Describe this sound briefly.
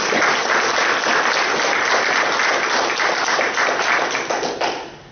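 Audience applauding.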